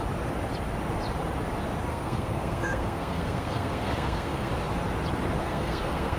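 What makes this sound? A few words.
freight train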